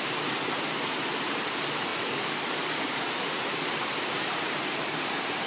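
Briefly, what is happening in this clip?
Small waterfall cascading over rock ledges into a pool: a steady, unbroken rush of water.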